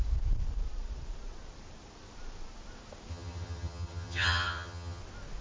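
Uneven low rumble of wind buffeting the microphone, with one short, harsh sound about four seconds in.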